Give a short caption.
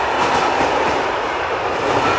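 Train running along the rails: a steady rumble and rush of wheels and carriages, with a few faint clacks of the wheels over rail joints.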